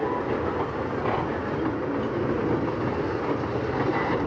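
Freight train of railway tank cars rolling past, its steel wheels on the rails making a steady, loud running noise with a few faint, brief squeals.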